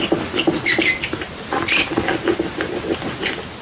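Oil pastel stick rubbed and dabbed against paper in quick repeated strokes: light knocks about three to four a second with scratchy rasps, easing off near the end.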